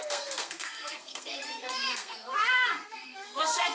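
Young children calling out in high, rising and falling voices, with scattered hand claps during the first second or so.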